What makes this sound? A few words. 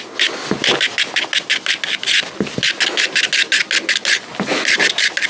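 shaving brush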